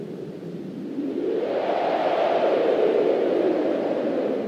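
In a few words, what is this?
sound effect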